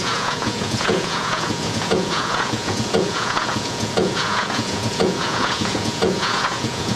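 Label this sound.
packaging machine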